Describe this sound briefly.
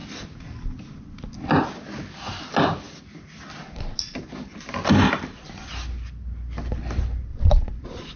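A WeatherTech splash guard being pushed and worked into place against a car's wheel well by hand: rubbing and scraping with several sharp knocks and clicks.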